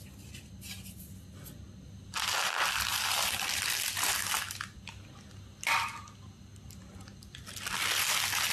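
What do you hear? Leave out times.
Watch packaging crinkling as it is handled, in several separate bursts of rustling.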